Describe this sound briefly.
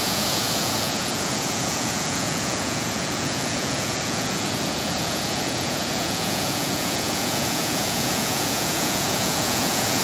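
Rough sea surf breaking continuously, heard as a steady, even rushing noise.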